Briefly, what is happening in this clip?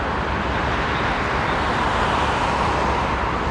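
Steady road traffic noise, growing louder a few times as vehicles pass.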